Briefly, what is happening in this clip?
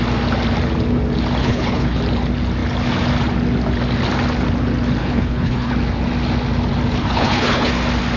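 Wind buffeting the microphone over small lake waves washing at the shore, with a steady low hum underneath.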